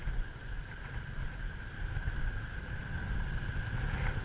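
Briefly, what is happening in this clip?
Airflow buffeting the microphone in flight under a paraglider, a steady low rumble with a faint steady high tone above it and a few light clicks.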